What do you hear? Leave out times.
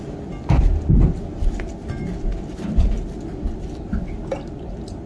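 Wet hands pressing and rolling a soft ball of cooked semolina dough, with faint squishing sounds.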